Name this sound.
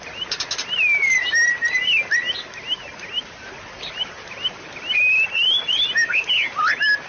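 songbird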